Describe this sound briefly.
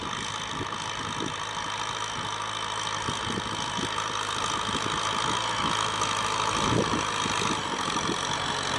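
Kubota M6040SU tractor's diesel engine running steadily under load as the tractor works the soil, growing louder over the first two thirds, with occasional knocks.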